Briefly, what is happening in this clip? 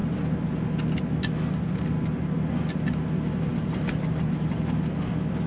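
Steady low background hum, with a few faint, light clicks of small plastic and metal parts of a 1/8-scale RC buggy chassis being handled and fitted.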